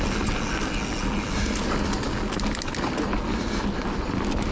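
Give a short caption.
Mountain bike descending a dirt trail.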